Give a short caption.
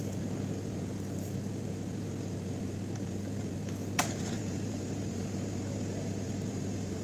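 A steady low hum.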